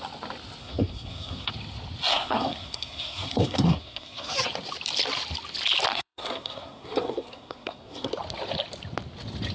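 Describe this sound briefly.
Cast net being hauled up out of the water into a wooden canoe: water splashing and dripping off the mesh, with scattered knocks against the hull.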